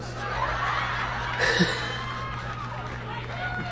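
Comedy-club audience laughing after a punchline, a faint wash of crowd laughter that swells about one and a half seconds in and then slowly dies away.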